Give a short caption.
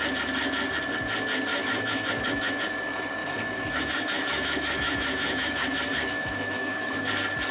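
A power tool machining the aluminium plate: a steady high whine over rapid, continuous chattering.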